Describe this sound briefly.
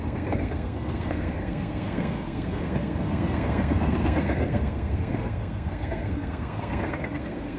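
Double-stack intermodal freight train rolling past at close range: steel wheels clacking over the rail joints in a steady clickety-clack over a dense rumble.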